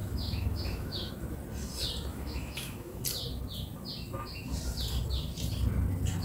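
A small bird chirping in the background: runs of quick, short, high chirps that slide downward, several a second, in bursts with short gaps. A few soft clicks of chewing are scattered among them.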